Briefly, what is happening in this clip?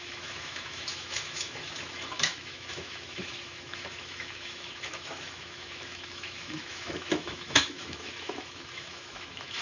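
Food deep-frying in hot grease, a steady sizzle and crackle, with a faint steady hum underneath and a few sharp clicks.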